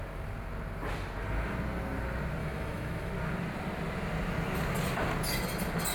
Zhongshan District, Taipei City - Construction site
Construction Sound, Traffic Sound, Binaural recordings, Zoom H4n+ Soundman OKM II